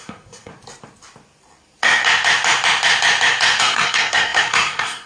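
Kitchen knife chopping raw salmon on a wooden cutting board: a few light taps, then about two seconds in a sudden loud run of fast, even strokes, about six a second, lasting some three seconds.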